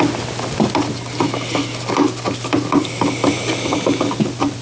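Light, irregular clicks and taps of hands and a screwdriver handling and fitting parts inside an opened CD player chassis, over a faint steady hum.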